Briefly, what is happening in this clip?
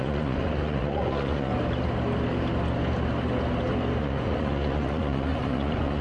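Steady low hum with an even rushing, water-like noise over it, typical of a large aquarium's pumps and water circulation.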